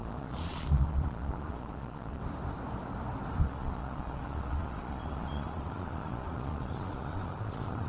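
Wind buffeting the microphone, a steady low rumble that swells about half a second in, with a single sharp knock a few seconds later. A short bird call sounds just before the swell, and a few faint chirps come later.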